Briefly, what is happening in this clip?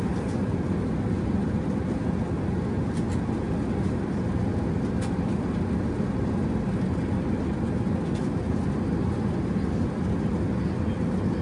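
Airbus A380 cabin noise in flight: a steady, loud low rumble of airflow and engines, with faint light ticks now and then.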